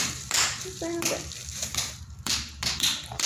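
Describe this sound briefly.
Plastic action figures being handled: a string of sharp clicks and taps and a few short rustles, with a child's brief wordless vocal sounds in between.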